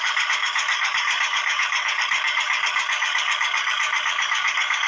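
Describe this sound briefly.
Village mill machinery running with a fast, even mechanical beat, played back through a feature phone's small speaker, so it sounds thin with no bass.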